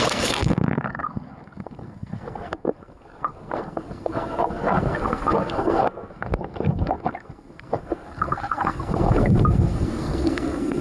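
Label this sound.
water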